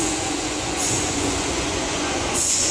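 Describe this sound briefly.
A Docklands Light Railway train running into the platform, its electric motor whine falling in pitch as it slows.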